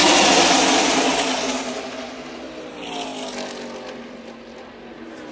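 Racing engines of a pack of stock-car race vehicles passing at speed, loudest at the start. Their note falls in pitch and fades over about two seconds, then a second group goes by with another falling, quieter engine note.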